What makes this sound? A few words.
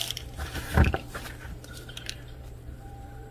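handling noise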